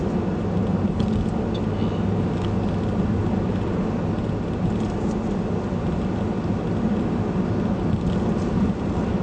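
Steady road noise inside a moving car's cabin at cruising speed: tyre rumble on asphalt and a constant low drone from the drivetrain, unchanging throughout.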